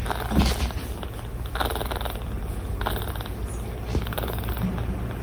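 Twenty-day-old black kitten purring steadily while being stroked: a low, continuous rumble that swells a little over once a second.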